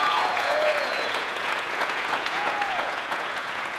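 A roomful of people clapping, with a few voices cheering and calling out over the applause. The clapping eases off a little toward the end.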